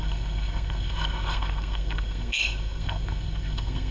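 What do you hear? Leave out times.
A knife chopping bananas.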